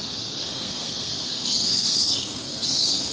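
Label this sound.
insect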